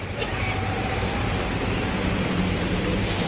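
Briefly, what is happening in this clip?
Road traffic around a car park: a steady rumble of cars idling and passing, with a faint engine hum that comes and goes.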